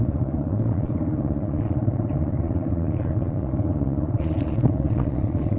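An engine running steadily at an even speed, with a fast regular firing pulse.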